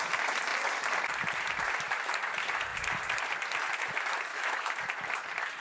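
Audience applauding: steady clapping from a room full of people that starts right after a conference talk ends and keeps up until the host speaks again.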